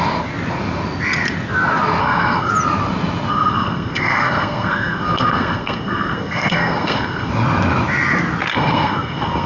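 Birds calling over and over, short calls repeating through the whole stretch, with a few sharp clicks, the loudest about six and a half seconds in.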